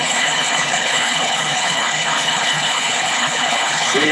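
Metal lathe running steadily, an even motor whir with a steady hum and a faint regular pulse low down.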